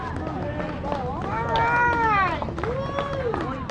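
Spectators' voices cheering a runner in: a loud, high, drawn-out shout that rises then falls in the middle, followed by a lower call, with scattered sharp clicks.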